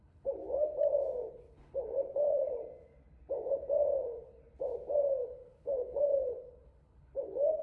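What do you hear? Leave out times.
Caged spotted dove of imported Malaysian-bred stock cooing.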